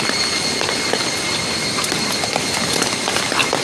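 Scattered raindrops ticking irregularly on a tent or tarp over a steady hiss of rain, a few drops landing much harder than the rest.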